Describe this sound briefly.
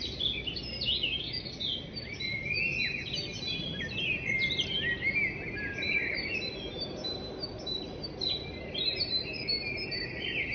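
Many small birds chirping and twittering in a dense, continuous chorus.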